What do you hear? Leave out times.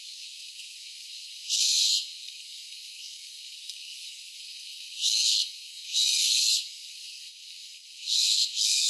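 Jungle myna calling.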